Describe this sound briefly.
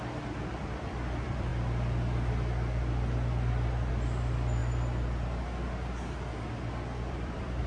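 City street traffic.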